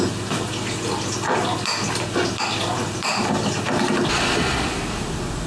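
Small metal screws clinking and a plastic bag crinkling as screws are handled, with scattered light clicks and taps on wood. About four seconds in, these stop and a steady hiss takes over.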